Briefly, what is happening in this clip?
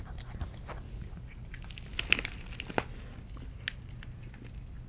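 Domestic cat noisily chewing a slice of ham: a run of irregular wet smacking and clicking bites.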